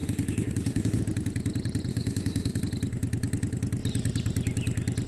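Motorcycle engine running steadily with a rapid, even putter.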